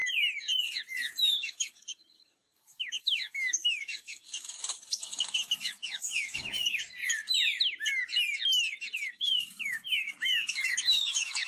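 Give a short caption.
Green-winged saltators (trinca-ferro) singing fast, packed strings of sharp whistled notes.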